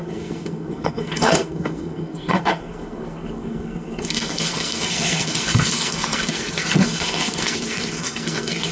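Raw chicken gizzards tipped from a glass bowl into a metal pot of water, with a few knocks and splashes, then hot water poured steadily onto them in the pot, with one sharp knock partway through the pour.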